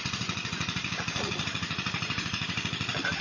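An engine running steadily with a fast, even chugging pulse, and a single sharp click about three seconds in.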